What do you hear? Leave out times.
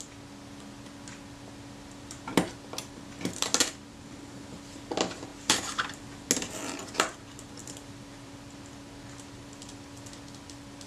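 Scattered small metal clicks and short scratches as a pointed scriber marks across the focus helical rings against a steel rule. They come in a few clusters with pauses between, over a faint steady hum.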